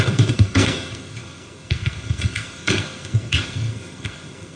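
Computer keyboard keystrokes: scattered taps in short runs with pauses between them.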